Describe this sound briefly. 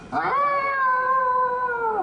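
A man imitating an animal call with his voice through cupped hands into a microphone.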